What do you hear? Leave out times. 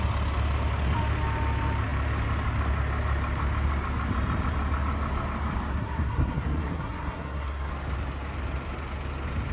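Tractors and other heavy vehicles in a slow procession passing close.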